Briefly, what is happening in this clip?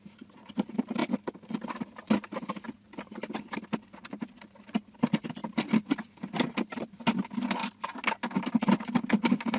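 Clicking, scraping and rattling of hard plastic as a screwdriver undoes the projector's mounting screws in an Audi A4 B6 ZKW headlight housing and the projector is worked out in pieces, with sharp clicks and a few louder knocks among the handling noise.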